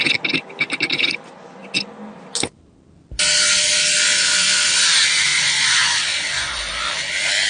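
A needle file rasping across a thin metal part held in a vise, in quick short strokes. About three and a half seconds in, after a click and a short break, a steady loud hiss takes over.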